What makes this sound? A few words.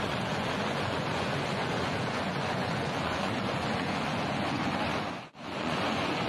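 stream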